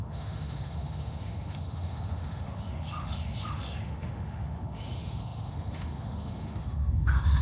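An insect trills in two long, high, steady runs of a couple of seconds each, with a short series of bird chirps between them. Under this there is a low rumble of wind or handling that gets louder near the end.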